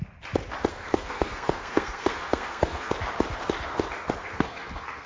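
Audience applauding at the end of a talk, with one nearby pair of hands clapping about three or four times a second over the crowd; the applause dies away near the end.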